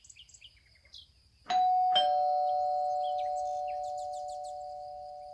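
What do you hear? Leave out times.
Birds chirping over a faint steady high hum.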